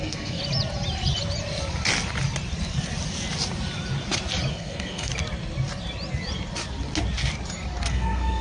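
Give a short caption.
Outdoor ambience of scattered small bird chirps and calls over a low steady rumble.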